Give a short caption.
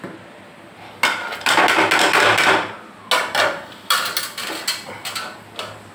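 A metal spatula working onions in hot oil in an iron kadai.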